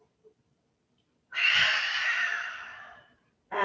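A woman's forceful lion's-breath exhale through the open mouth: a loud breathy rush about one and a half seconds in that fades away over nearly two seconds.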